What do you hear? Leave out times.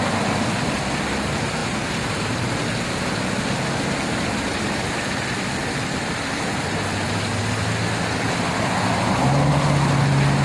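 Road traffic going by, with a steady hiss.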